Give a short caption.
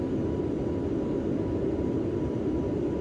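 Steady jet airliner cabin noise in flight: an unbroken low drone, with a faint constant tone above it.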